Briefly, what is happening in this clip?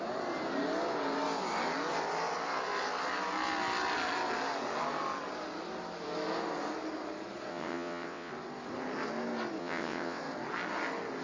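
Winged dirt-track sprint cars' V8 engines running on the track, several engines overlapping, their pitch rising and falling as the cars go around.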